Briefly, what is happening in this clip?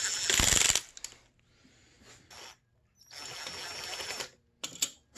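Handheld power tool running in several short bursts with a high motor whine.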